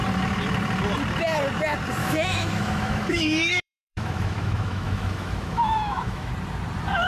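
Raised, wavering voices shouting in short bursts over the steady low hum of a car, heard from inside the cabin. The sound drops out completely for a moment a little past halfway, then the hum and voices resume.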